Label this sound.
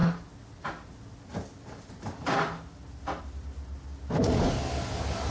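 car door lock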